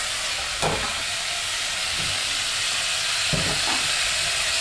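Pieces of beef and pork browning in oil in a pot on a gas burner, sizzling steadily, with a couple of short knocks.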